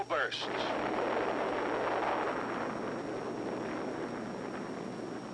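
Atomic bomb detonation on an old film soundtrack: a long, noisy blast that swells about half a second in and slowly dies away, over steady soundtrack hiss.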